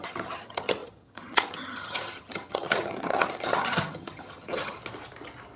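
Pregnancy test wrapper being handled and opened: plastic packaging crinkling and tearing, with a few sharp clicks.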